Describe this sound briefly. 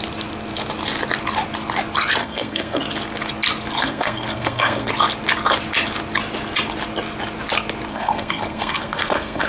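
Close-miked chewing and crunching of raw green mango salad (somtam) with long beans, with many small wet mouth clicks and smacks.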